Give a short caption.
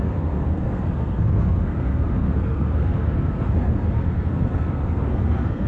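Wind noise inside a Tesla Cybertruck's cab at highway speed: a steady rush of air over a low road rumble.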